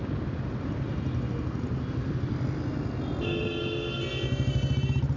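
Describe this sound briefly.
City road traffic heard from a moving motorcycle: steady engine and road rumble.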